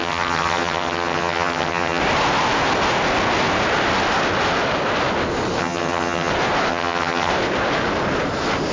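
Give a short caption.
Wind rushing over the microphone, with road and engine noise, from a motorbike riding at speed through traffic.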